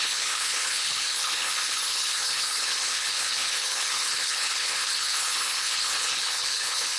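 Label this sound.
hatchet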